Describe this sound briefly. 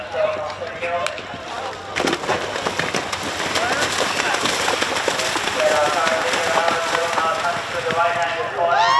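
A horse galloping through a shallow water jump, hooves splashing and striking in quick succession, with spectators' voices and calls around it.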